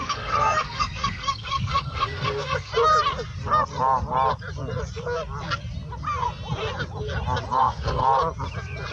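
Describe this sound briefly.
A flock of Canada geese honking, with many short calls overlapping and following one another.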